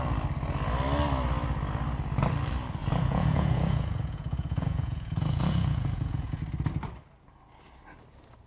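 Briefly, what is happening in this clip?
Enduro dirt bike engine heard close up from the rider's helmet, revving up and down over and over as the bike is ridden along a rough trail.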